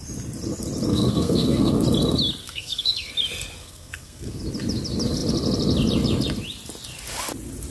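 A person blowing on the embers of a small campfire, two long breaths of about two seconds each, with birds chirping in the background.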